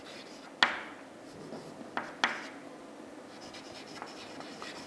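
Chalk writing faintly on a chalkboard: a few sharp taps of the chalk, the loudest about a second in, then light scratching strokes near the end.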